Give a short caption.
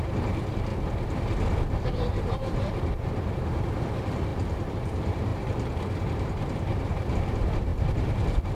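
NSW 80 class diesel-electric locomotive 8049 idling while standing still, a steady low rumble.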